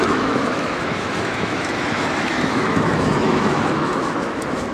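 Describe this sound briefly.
Road traffic.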